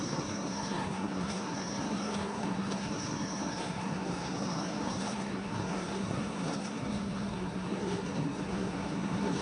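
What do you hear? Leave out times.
Wire straightening and cutting machine for 3–8 mm ribbed steel wire running: a loud, steady mechanical din with a constant hum, broken by frequent metallic clicks and knocks.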